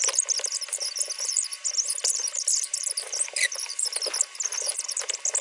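Fast-forwarded voices and card play: children's chatter sped up into a continuous stream of high-pitched, squeaky chirps with no low end.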